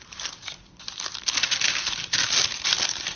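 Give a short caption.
Paper sandwich wrapper crinkling as a shawarma is unwrapped by hand, in irregular handling noises.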